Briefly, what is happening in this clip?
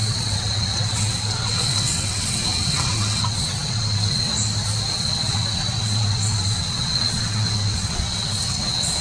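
Insects trilling steadily in one continuous high-pitched drone, with faint short chirps repeating above it and a low steady hum underneath.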